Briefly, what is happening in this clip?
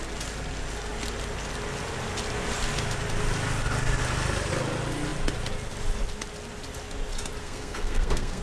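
Hotteok (Korean sweet pancakes) sizzling in oil on a street-stall griddle: a steady frying hiss.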